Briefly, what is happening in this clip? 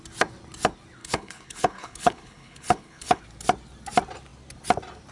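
A knife slicing through a pale green gourd and knocking on a wooden chopping block.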